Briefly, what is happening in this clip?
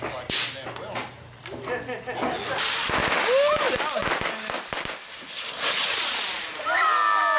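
Consumer fireworks going off.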